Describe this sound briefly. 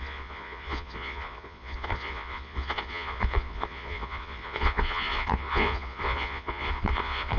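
Snowboard sliding and scraping over firm, tracked-out snow, in uneven swells, with many irregular sharp knocks and clicks.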